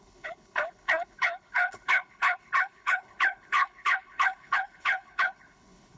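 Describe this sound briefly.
Turkey yelping in two long runs of quick, evenly spaced notes.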